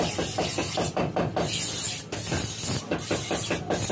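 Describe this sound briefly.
Bench grinder's abrasive wheel grinding the edge of a steel sickle blade: a hissing grind with rapid rhythmic pulsing as the blade is worked against the wheel, over the steady hum of the motor.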